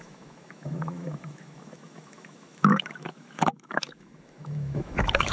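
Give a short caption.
Shallow seawater sloshing and gurgling around a camera dipping in and out of the water at the surface, with sudden louder sloshes.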